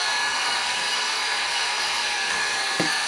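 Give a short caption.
Electric heat gun running on its low setting, a steady whir of fan and rushing air with faint whining tones, softening a dented plastic ATV fender.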